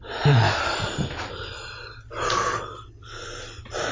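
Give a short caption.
A man breathing heavily.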